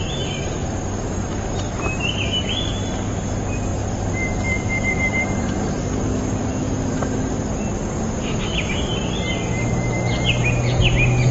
奇美村, Rueisuei Township - Birds singing
Traffic Sound, Birds singing
Zoom H2n MS+XY
Hualien County, Taiwan, 9 October, ~14:00